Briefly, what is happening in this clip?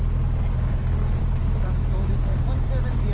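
Cessna 172's piston engine running at idle, heard inside the cockpit as a loud steady low hum.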